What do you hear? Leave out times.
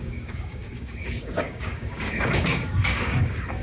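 Pencils and small movements at a classroom table while children write: scattered soft taps and knocks.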